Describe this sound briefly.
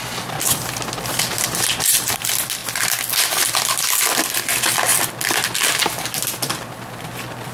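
Foil trading-card pack wrappers crinkling and crackling.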